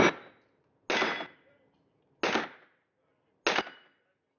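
Five handgun shots about a second and a quarter apart, each echoing around an indoor range, with a brief ring in each tail from steel plate targets being hit.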